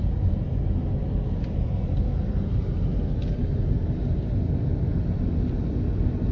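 A car being driven at a steady speed: a steady low rumble of engine and road noise, picked up from the moving car.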